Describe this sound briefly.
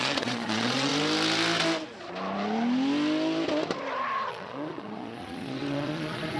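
Drift cars' engines revving up and down again and again as they slide sideways, over the screech and hiss of spinning, smoking tyres.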